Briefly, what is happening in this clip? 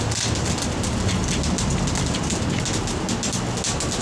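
Charcoal crackling as it catches in a Weber chimney starter, with irregular sharp pops and ticks over a low steady background.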